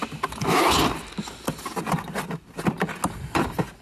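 Hard plastic tool cases being handled in a toolbox drawer: a scraping slide about half a second in, scattered plastic clicks and knocks, and another scrape near the end.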